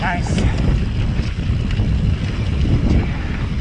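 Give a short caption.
Wind buffeting the microphone of a camera on a moving mountain bike, over the rumble of the tyres rolling along a dirt trail.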